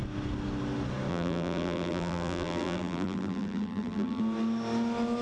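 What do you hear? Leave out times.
Race car engine heard from inside its stripped cabin, running hard at speed.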